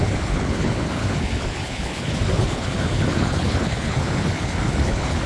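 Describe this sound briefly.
Wind buffeting the microphone in a steady low rumble, over the rush of a small mountain stream running between rocks.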